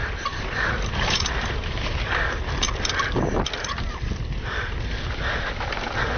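Heavy wind buffeting the microphone over constant clattering and rattling, typical of a camera on a mountain bike ridden fast down a rough downhill trail. There is a brief break about three and a half seconds in.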